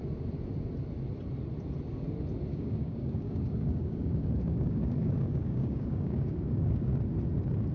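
Airbus A330-300's General Electric CF6-80E1 engines at take-off thrust, heard inside the cabin as a loud low rumble with runway noise, growing steadily louder as the take-off roll begins.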